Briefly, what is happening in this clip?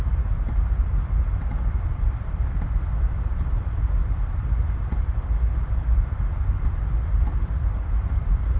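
Steady low background rumble of room noise, with a few faint clicks.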